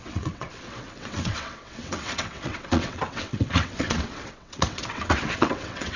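A cat scrambling about inside a cardboard box: irregular light scratches, rustles and bumps against the cardboard.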